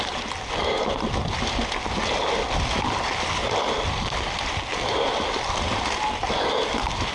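Mountain bike rolling along a trail covered in dry fallen leaves: tyres crackling through the leaves, with clicks and rattles from the bike and a rhythmic swish about once a second.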